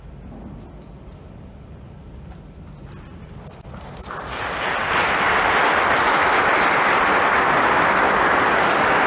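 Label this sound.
audience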